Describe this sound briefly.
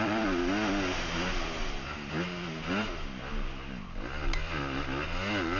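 Honda CRF250 dirt bike's single-cylinder four-stroke engine ridden hard round a motocross track, its pitch climbing and dropping again and again as the throttle is opened and rolled off between corners and jumps.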